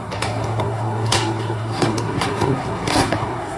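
Irregular clicks and taps of solar panel cables being handled and fed through a drilled hole in a wooden ceiling panel, over a steady low hum that stops about two and a half seconds in.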